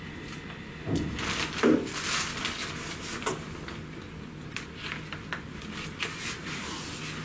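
Handling sounds during a laptop unboxing: a louder rustle and bump a second or two in, then scattered light clicks and taps as the laptop and its packaging are handled.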